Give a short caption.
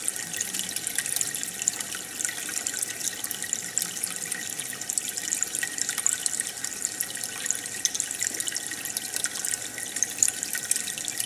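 Aquarium water trickling and bubbling steadily, with a constant patter of tiny pops.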